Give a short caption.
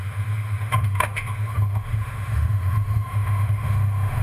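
A 1994 Ford Bronco driving slowly off-road, heard from under the truck: a steady low drone of engine and drivetrain, with a few sharp knocks scattered through, from stones or the front suspension.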